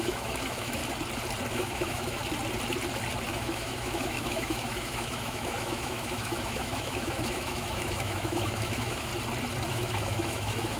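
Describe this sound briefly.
Water trickling and splashing steadily into a koi pond.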